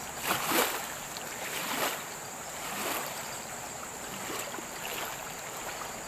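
Shallow river current rushing steadily over a rocky bed, with a few brief louder surges of splashing, the strongest about half a second in.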